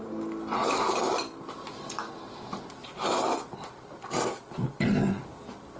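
Chicken soup slurped from a bowl held to the mouth: four loud, noisy slurps, the first about half a second in and the longest.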